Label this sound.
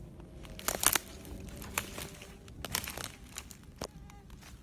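bird, footsteps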